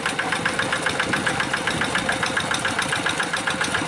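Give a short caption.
Kubota RD85 single-cylinder diesel engine of a Quick G1000 Boxer hand tractor running steadily as the tractor works through a flooded rice paddy, a fast, even chugging beat.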